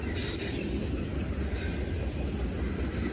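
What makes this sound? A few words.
freight train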